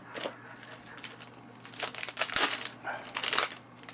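Cellophane wrapper of a 1990-91 Fleer basketball cello pack crinkling as it is pulled open by hand. It comes in irregular bursts, loudest about two seconds in and again near the end.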